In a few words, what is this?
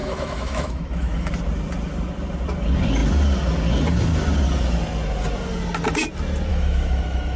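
truck engine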